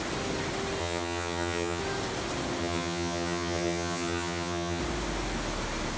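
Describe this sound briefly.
Mountain stream waterfalls cascading over boulders: a steady, even rush of falling water.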